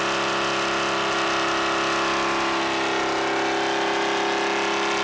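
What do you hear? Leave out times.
Straight-piped Detroit Diesel 6-71 two-stroke inline-six in a vintage Crown Coach school bus, running loudly at raised revs.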